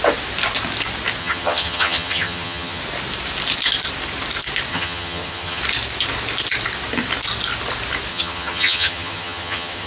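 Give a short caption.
A person chewing a mouthful of jumbo hard-boiled egg.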